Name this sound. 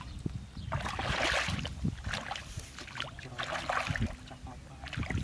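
water splashing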